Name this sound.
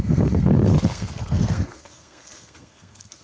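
rustling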